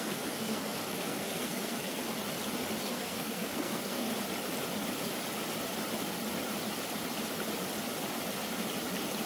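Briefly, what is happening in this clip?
Mountain stream water flowing out from among rocks: a steady, unbroken rush.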